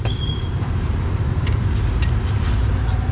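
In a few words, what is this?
traffic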